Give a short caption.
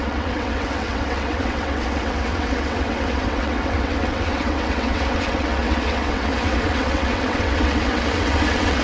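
Diesel locomotives hauling a long train of milk tank wagons approach and pass, their engines growing steadily louder.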